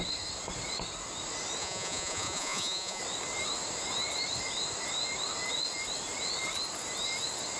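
Chorus of insects: a steady high-pitched drone under short rising chirps that repeat a few times a second, with a few faint clicks in the first second.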